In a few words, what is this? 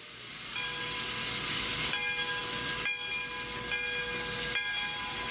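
steam locomotive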